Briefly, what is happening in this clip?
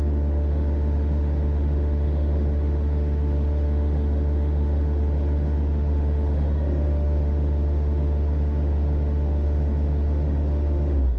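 Mini excavator's diesel engine running steadily at a constant speed, with a strong low hum.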